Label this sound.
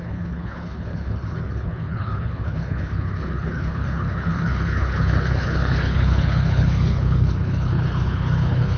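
vehicle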